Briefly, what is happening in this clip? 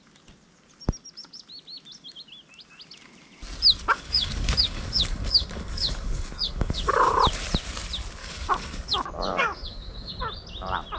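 Wild birds calling.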